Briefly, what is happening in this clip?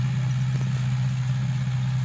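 Mahindra 575 DI tractor's four-cylinder diesel engine running steadily under load while pulling a rotavator through a field.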